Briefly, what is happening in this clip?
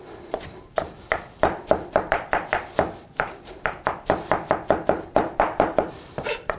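Chef's knife rapidly chopping onion on a cutting board.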